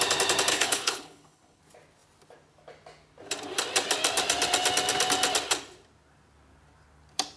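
Singer Heavy Duty 4432 electric sewing machine running a zigzag stitch through jute burlap in two runs at a fast, even stitching rhythm. The first run stops just after a second in, and the second runs for about two seconds in the middle. There is a single sharp click near the end.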